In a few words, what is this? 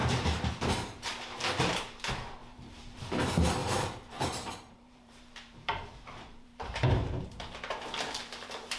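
cabinet door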